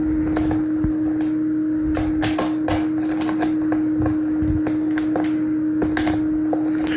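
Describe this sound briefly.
Small cross-head screwdriver turning screws out of a laptop's plastic bottom panel: a run of light, irregular clicks and scrapes over a steady low hum.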